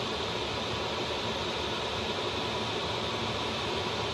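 Steady rush of airflow around the cockpit of an engineless Duo Discus glider in flight: an even hiss with no engine note.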